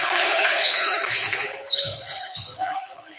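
Basketball dribbled on a hardwood gym floor, a run of short low bounces, with indistinct voices calling out in the gym; the bouncing and voices thin out near the end.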